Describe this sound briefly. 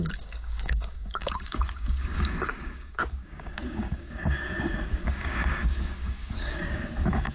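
Shallow seawater sloshing and gurgling around a camera held by a snorkeler as it goes under and back up.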